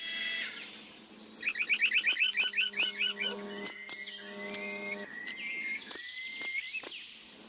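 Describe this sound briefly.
Miniature benchtop table saw running and cutting small wooden strips, in two spells with a steady whine.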